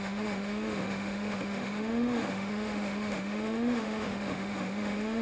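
Small electric blender running continuously, grinding dried and fresh chillies with sliced garlic and shallots into a paste. The motor hum is steady and loud, rising briefly in pitch a few times as the load in the jar shifts.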